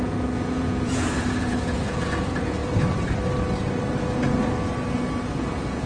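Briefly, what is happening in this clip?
Horizontal hydraulic baler running with a steady machine hum.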